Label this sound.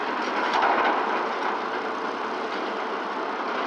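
excavator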